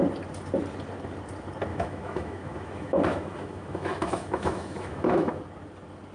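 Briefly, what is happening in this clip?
Kitchen knocks and clatter: about seven short, sharp clunks of cupboard doors and dishes being handled.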